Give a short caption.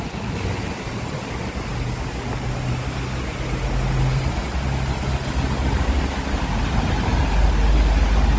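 A motor vehicle's engine running with a low rumble.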